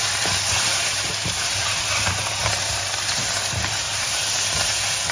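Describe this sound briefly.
Crab pieces with onion and garlic sizzling steadily in a frying pan. The food is stirred.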